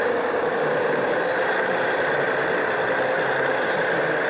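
Sound-fitted OO gauge model of a Class 37 diesel locomotive, its decoder and speaker playing the diesel engine running steadily at idle.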